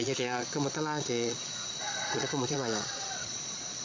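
A rooster crowing in the background about two seconds in, one call with a held opening note that then drops, over a steady high-pitched insect drone.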